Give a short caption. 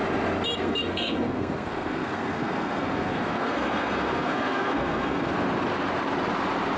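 Diesel engine of a Mitsubishi MG-400 motor grader running steadily under load as its blade grades gravel.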